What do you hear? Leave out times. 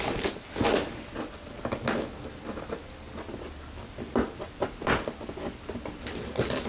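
A cardboard box being opened and unpacked by hand, its flaps and packing paper rustling and crinkling in irregular bursts.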